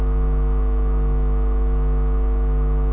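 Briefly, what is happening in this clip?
Steady electrical hum.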